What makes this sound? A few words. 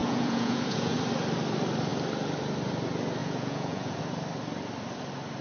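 vehicle engine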